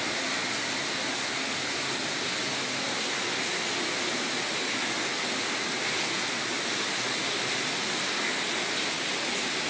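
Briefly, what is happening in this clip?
Steady rushing of turbulent water through a salmon hatchery's fish ladder.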